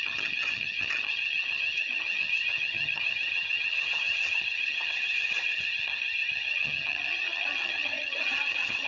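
Tyco fire alarm sounder going off continuously: a steady, high-pitched alarm tone that does not break.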